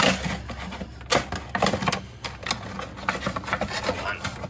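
Cardboard box and clear plastic insert of a Funko Pop vinyl figure rustling and crinkling as the figure is pulled out of its packaging, with an irregular string of sharp clicks and taps.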